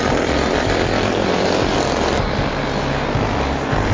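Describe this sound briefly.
Small motorcycle engine running steadily through a stint of racing.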